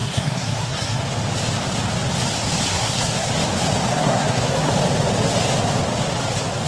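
Steady outdoor background drone: a low hum with a hiss over it, like a distant motor, swelling slightly about four to six seconds in.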